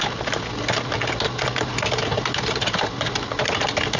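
Typing on a computer keyboard: irregular keystroke clicks, several a second, over a faint steady low hum.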